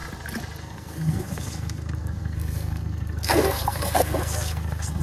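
Splashing as a zander is lowered into the water and swims off from the side of a boat, with the low, steady hum of a boat motor that sets in about a second in.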